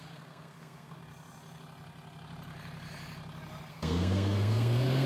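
Toyota Land Cruiser 80-series engine idling steadily, then about four seconds in it comes up loudly under throttle, its pitch rising steadily as the truck pulls away up a steep dirt slope.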